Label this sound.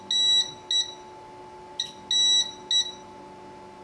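3D printer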